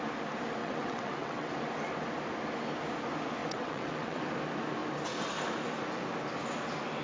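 Port-A-Cool evaporative cooling fan running steadily close by, a continuous loud rush of air with a low hum beneath it.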